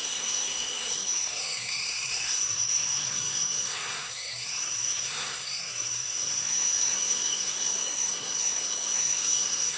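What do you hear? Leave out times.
Opel Rekord C's 1.9-litre four-cylinder engine running on a Weber 32/36 DGAV carburettor with a steady high-pitched whine. The throttle is opened by hand several times; each time there is a rush of intake hiss and the whine sags in pitch before recovering. This is an untuned carburettor that whines and wants to die on throttle.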